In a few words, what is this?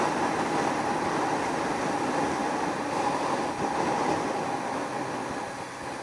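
motorcycle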